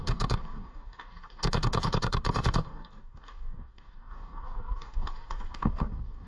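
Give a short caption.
Planet Eclipse GEO 4 electropneumatic paintball marker firing rapid strings of shots.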